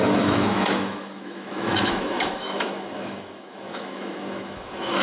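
Automatic pour point analyzer running: a low steady hum with about half a dozen scattered sharp clicks. A rush of noise swells up near the end.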